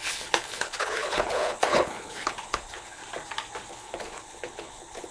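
Handling noise: scattered light clicks and brief rustles as fingers work wires and a small gyro board into a foam RC plane fuselage.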